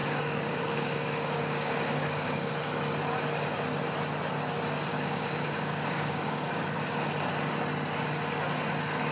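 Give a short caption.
The Douglas DC-3's twin radial piston engines idling steadily on the ground after start-up, with a deep, even drone and the whoosh of the propellers.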